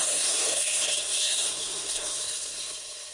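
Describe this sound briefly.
Cordless angle grinder cutting through an old metal brake line: a high, hissing cut over a steady motor whine.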